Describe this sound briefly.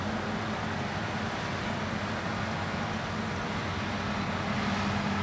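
Heavy harvest machinery running steadily.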